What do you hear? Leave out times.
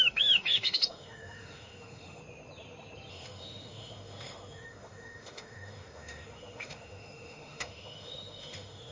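Kaso-kaso bird singing actively.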